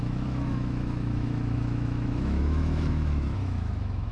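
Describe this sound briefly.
CFMoto 450L ATV engine running under load, its revs rising and falling again and again as the quad is ridden.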